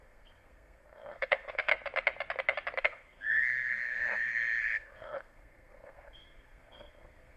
Wharton State Forest, NJ, USA - Bogs of Friendship, Part Two
This was the first field recording I attempted to make. Located in the pine barrens of New Jersey, this series of small ponds was hyperactive with frog activity. The cast of characters include: Pine Barrens Tree Frogs, Spring Peepers, Fowler's Toads, Southern Leopard Frogs, & Carpenter Frogs, and a nice piney wind. Microtrack recorder used with a pair of AT3032 omnidirectional mics.
Chatsworth, NJ, USA, 1 May, 20:00